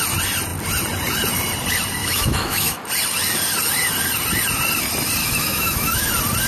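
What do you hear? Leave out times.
Fishing reel's drag squealing as a hooked fish strips line off.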